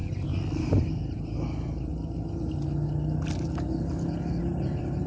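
A steady low rumble with a faint held hum, and a single knock about a second in.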